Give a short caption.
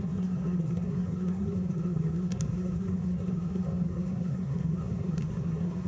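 Small propeller airplane's engine and propeller droning steadily in cruise, heard from inside the cabin, with an even, unchanging pitch.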